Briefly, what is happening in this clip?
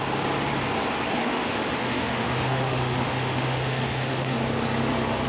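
Heavy rain falling on floodwater, a steady hiss, with the low hum of a vehicle engine underneath.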